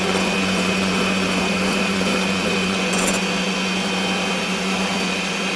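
Electric hand mixer running at a steady speed, its beaters whipping powdered cream mix with ice-cold water in a glass bowl so that the cream stiffens; a constant motor hum throughout.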